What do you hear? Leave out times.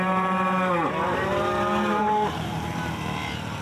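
Cattle mooing: many long calls, one after another and often overlapping. These are cows and calves bawling after the calves have been separated from their mothers.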